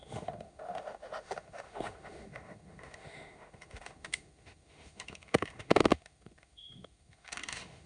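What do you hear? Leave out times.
Hot Wheels car pushed by hand over plastic track and Lego baseplates: scattered light clicks, knocks and short scrapes.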